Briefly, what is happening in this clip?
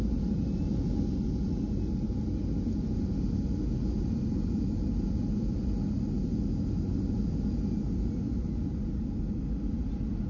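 Steady low rumble inside a jet airliner's cabin as it rolls along the runway after landing, with the engines and the wheels on the runway heard through the fuselage.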